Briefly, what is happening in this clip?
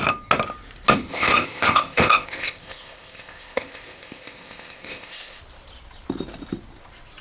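Electric hammer drill with a long masonry bit drilling into the mortar joints at the base of a rubble-stone wall. It runs in two bursts.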